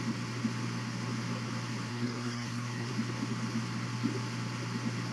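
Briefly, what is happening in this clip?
Steady low mechanical hum under an even hiss.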